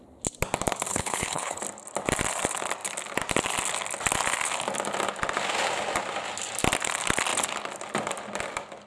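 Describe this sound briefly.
Glass marbles rolling and clattering down a wooden marble run with pegboard slides and dropping into a plastic basin of water.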